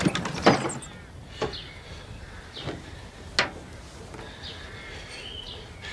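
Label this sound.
horse hooves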